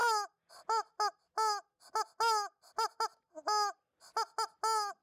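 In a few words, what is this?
rubber chicken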